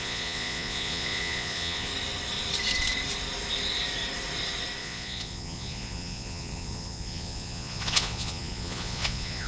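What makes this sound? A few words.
insects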